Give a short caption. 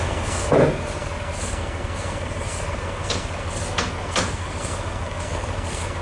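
Toyota 3.5-ton forklift's engine running steadily while it works among logs, with a few knocks of wood and steel.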